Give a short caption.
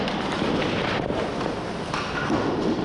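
Ice hockey play on a rink: skate blades scraping the ice over a steady din, with a few sharp clacks of sticks, puck or boards.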